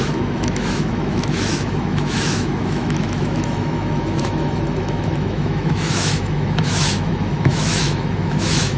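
A metal-edged pet-hair rake scraping across a pile rug in repeated short strokes, pulling up dog hair. The strokes are fewer in the middle and come about one or two a second near the end, over a steady low hum.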